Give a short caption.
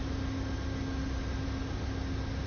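Diesel locomotive engine idling, a steady low rumble with a constant hum that does not change.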